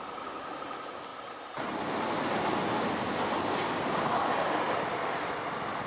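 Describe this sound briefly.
A train running through a station, growing louder as it comes in, with high-pitched wheel squeal and a rhythmic clatter of wheels over the rail joints.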